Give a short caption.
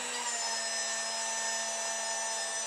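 CNC mill's spindle and carbide end mill cutting aluminum at a 70 mil depth, a steady machining whine made of several high tones.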